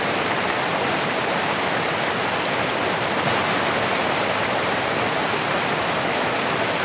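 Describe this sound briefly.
Steady rushing and splashing of a mountain stream tumbling over boulders in small waterfalls, with spring water pouring off a rock face.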